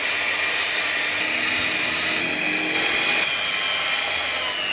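Electric mixer running steadily as it kneads a stiff yeast bread dough, its motor whine rising slightly in pitch near the end.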